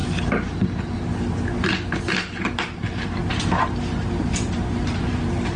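A few short clicks and taps from spice jars and a plastic zip-top bag of flour being handled on a kitchen counter while seasoning is added, over a steady low hum.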